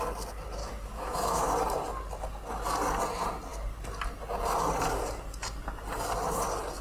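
Fineliner pen tip scratching lightly on paper as a clear plastic spirograph wheel is rolled around inside its toothed ring. The sound is faint and swells and fades with each sweep, every second or two, with a few light clicks.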